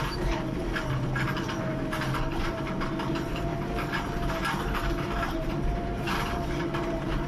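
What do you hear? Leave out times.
New Holland TD110 tractor's diesel engine running steadily under load while pulling a cultivator, heard from inside the cab. A steady hum runs throughout with constant rattling.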